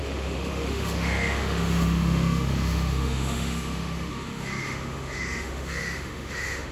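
A crow cawing: one call early on, then a run of about five caws at even spacing in the second half. Under it, a low engine rumble that swells and fades in the first half, like a passing vehicle.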